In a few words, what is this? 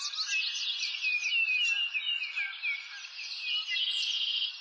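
birds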